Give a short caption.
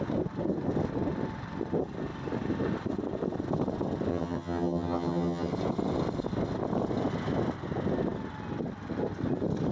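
Motorcycle riding along a road: the engine and tyres run under heavy, uneven wind buffeting on the microphone.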